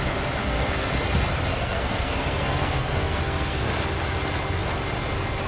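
Outboard motor running steadily as the boat moves along, with the rush of water from its wake.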